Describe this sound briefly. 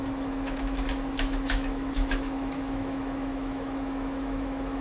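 Typing on a computer keyboard.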